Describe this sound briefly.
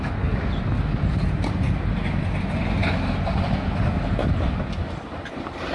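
Tennis ball struck by rackets on a clay court.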